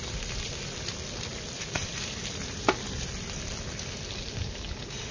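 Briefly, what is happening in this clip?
Salmon belly sizzling steadily as it fries in oil on a black griddle pan.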